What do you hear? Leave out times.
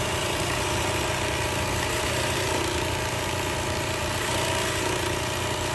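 Carpet-cleaning extraction wand drawn over a stair carpet in uneven strokes, its suction hissing.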